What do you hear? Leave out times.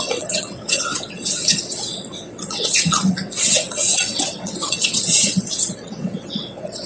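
Eating by hand from a stainless-steel plate: wet chewing and lip-smacking, with irregular short clicks from fingers scraping and tapping the metal plate.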